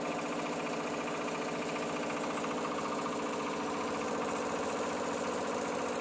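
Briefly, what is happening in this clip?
Single-cylinder Hatz diesel engine of a Bungartz T5 tractor running steadily.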